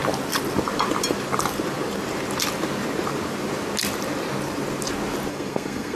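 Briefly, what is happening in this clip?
A person chewing and eating food close to a clip-on microphone, with scattered short, sharp mouth clicks and smacks over a faint steady room hum.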